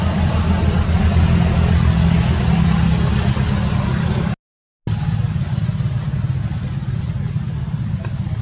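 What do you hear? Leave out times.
A steady low rumble.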